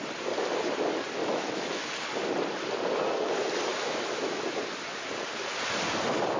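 Wind buffeting the microphone over the wash of sea waves on the shore, a steady rushing noise that swells and eases in gusts.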